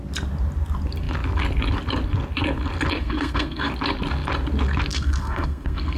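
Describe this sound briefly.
Close-miked mukbang eating sounds: slurping spicy broth off a spoon, wet chewing of soft braised cutlassfish and rice, and small clicks of spoon and chopsticks.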